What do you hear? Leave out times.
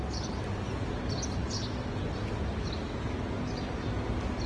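Steady low rumble of street traffic, with birds chirping in short repeated calls over it.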